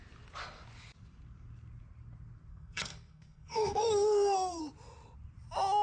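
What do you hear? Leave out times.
Homemade bamboo longbow being shot.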